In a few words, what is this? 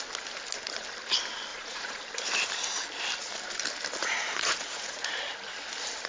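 splashing water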